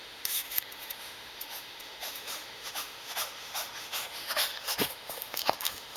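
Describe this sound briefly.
Shih Tzu struggling to breathe.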